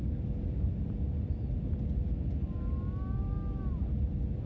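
Airliner cabin noise on final approach: the steady low noise of the jet engines and airflow, with a faint steady hum underneath. About three seconds in, a short wavering tone lasts just over a second and dips as it stops.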